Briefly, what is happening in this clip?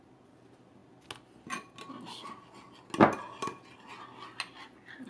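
Metal spoon stirring a marinade in a glass mixing bowl, scraping and clinking against the glass.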